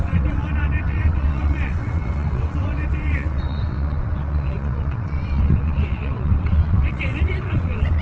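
Distant voices calling across an open field, in short bursts, over a steady low rumble of wind on the microphone.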